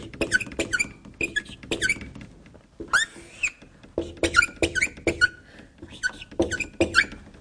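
Dry-wipe marker squeaking on a whiteboard as arcs and numbers are drawn: a run of many short squeaks whose pitch bends, with a longer rising squeak about two and a half seconds in.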